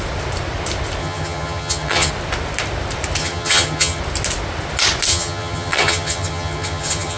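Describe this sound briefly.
Wood fire crackling in a brick oven.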